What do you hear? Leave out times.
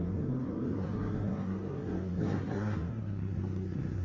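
Can-Am Renegade ATV's V-twin engine running as the machine rides up at low speed, its pitch rising and falling a little with light throttle.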